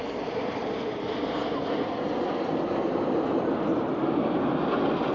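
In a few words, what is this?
jet aircraft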